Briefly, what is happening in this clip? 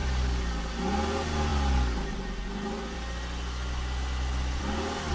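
A motor vehicle engine running with a deep rumble, revved up and back down a few times.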